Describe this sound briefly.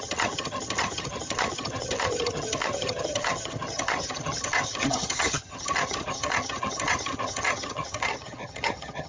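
Circa-1908 Fairbanks Morse 4 hp Model T stationary engine running on its first run after being freed up.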